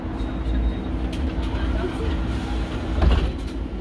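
Interior of a Mercedes-Benz eCitaro G electric articulated bus: a steady low hum under faint passenger voices, with a single loud thump about three seconds in.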